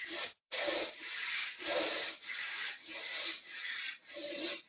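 Strong, rapid breathing through the nose, inhales and exhales following each other in a steady rhythm of about one to two a second, paced to the forward-and-back rocking of a Kundalini yoga spinal flex.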